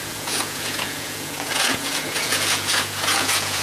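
Zip on the cloth outer bag of a vintage Hoover Junior upright vacuum being pulled open, faint scratchy ticks with one sharper click a little before halfway, over a low steady hum.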